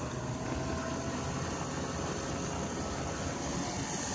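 Snowmobile engine running under way, heard from on board. Its note rises as it picks up speed at the start, then holds steady.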